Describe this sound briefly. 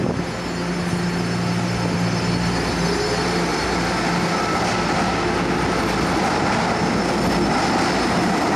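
A Nippon Sharyo light rail train running through an underground station tunnel: a loud, steady rumble with a low motor hum.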